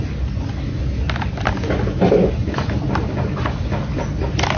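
Plastic clicks and knocks from a toy rifle being handled as a scope is fitted onto it: several short sharp taps, the loudest a little after two seconds in.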